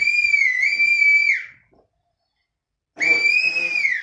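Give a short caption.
High whistle notes blown through a small balloon: several notes at a nearly steady pitch, each ending in a quick downward slide.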